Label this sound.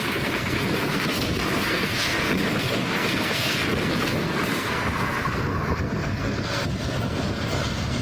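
passing train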